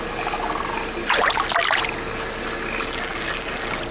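A hooked walleye splashing at the surface beside a small boat as it is reeled in, a short burst of splashing about one and a half seconds in.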